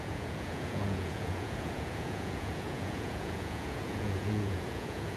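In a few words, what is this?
ambient noise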